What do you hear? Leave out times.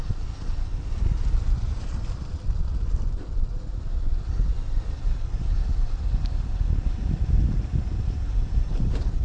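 Motorcycle running steadily on the move, under heavy wind noise on the microphone.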